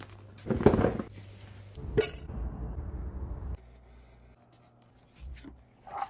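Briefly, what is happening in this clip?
Leather-working handling sounds: irregular sharp taps, knocks and clicks of tools and leather pieces on a wooden worktable.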